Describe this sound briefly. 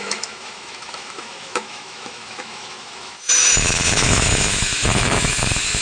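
A bench drill press boring into a metal bar.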